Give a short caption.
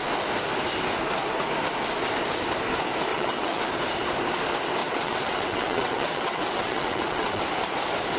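Kawasaki R142A subway train running past the platform as it leaves the station: a loud, steady rumble with a fast clatter of wheels over the rails.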